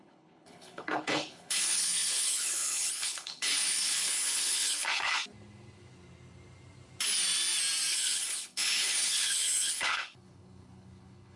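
Handheld circular saw cutting through a Korean mahogany slab along a clamped guide, in four runs of a couple of seconds each with short pauses between, its motor whine rising and dipping under load. A few sharp clicks come about half a second in, before the first cut.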